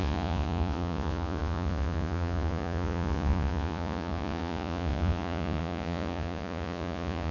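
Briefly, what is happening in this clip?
Sea surf: waves breaking and washing in as a steady rushing noise, with wind buffeting the microphone.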